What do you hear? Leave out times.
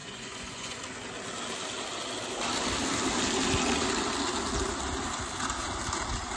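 Clockwork Bassett-Lowke 4-4-0 tinplate locomotive running with three Leeds tinplate coaches on 0 gauge track.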